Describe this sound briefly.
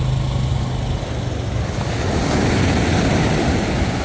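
Surf washing onto a sandy beach.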